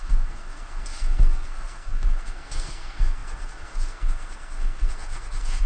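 Oil pastel rubbing on paper in short, irregular strokes as small dots are coloured in, with soft taps of the stick against the paper on the table.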